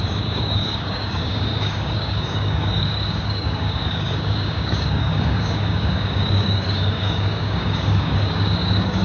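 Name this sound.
jet airliner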